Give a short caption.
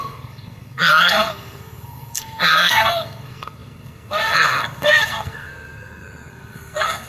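Domestic geese honking.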